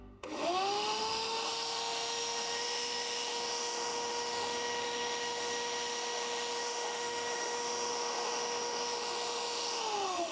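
Euromill compact electric grain mill with its 1 kW, 19,000 rpm motor and cutting blade starting up. It spins up within about a second to a loud, steady high whine, and near the end its pitch falls as it begins to wind down.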